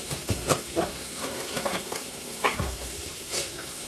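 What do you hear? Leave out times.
Diced red onions sizzling in olive oil in a frying pan as a wooden spoon stirs them.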